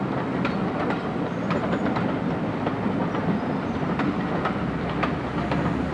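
A rake of passenger coaches rolling past at moderate speed, a steady rumble with the wheels clicking over the rail joints a few times a second.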